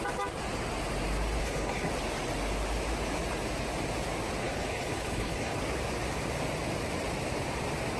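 A 4x4 driving, with steady engine and tyre noise, and two short horn toots a little under half a second in.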